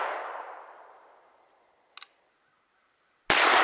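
.50-calibre black-powder muzzleloader rifle shot, its boom fading away over about two seconds. A brief click comes a little after two seconds in, then a second loud blast of the same kind about three and a half seconds in.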